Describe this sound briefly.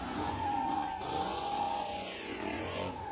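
A car doing donuts: its tyres squeal in a wavering high tone while the engine revs up and down over and over.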